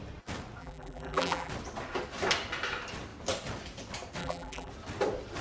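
Loud harsh noise with irregular knocks and thumps, cutting in suddenly and cutting off suddenly about seven seconds later.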